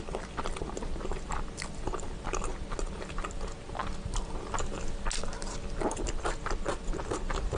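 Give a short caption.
Close-miked mouth sounds of a person eating: continuous irregular wet clicks and smacks of chewing and biting, with some crisper crunches.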